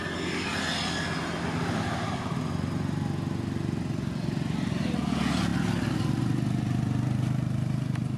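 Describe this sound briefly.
A passing engine.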